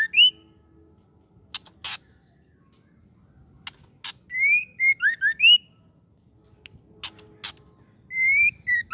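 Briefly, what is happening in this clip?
Female white-rumped shama calling.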